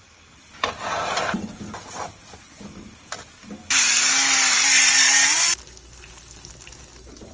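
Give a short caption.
Chicken sizzling in oil in a frying pan.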